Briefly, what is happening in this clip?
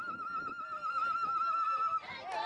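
A woman ululating.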